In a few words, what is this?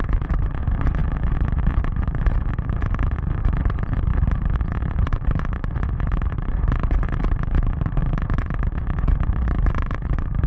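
motorcycle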